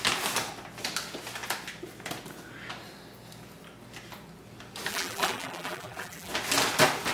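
Plastic potting-soil bag crinkling and rustling as it is handled, in two spells of noisy rustling, the first from the start to about two and a half seconds in and the second from about four and a half to seven seconds in.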